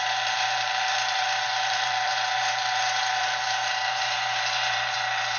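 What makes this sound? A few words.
vacuum pump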